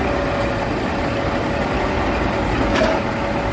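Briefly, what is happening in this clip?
Scania P truck's diesel engine idling steadily while its hydraulic loader crane is worked, with a steady whine over the engine.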